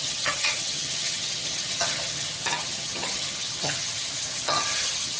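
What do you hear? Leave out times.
Fish sambal sizzling in a wok over a gas burner while a spatula stirs it, with irregular clinks and scrapes of the spatula against the pan.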